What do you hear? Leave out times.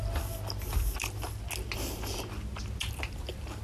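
Close-up chewing of rice noodles and fresh greens, with chopsticks and a spoon clicking against a ceramic bowl again and again.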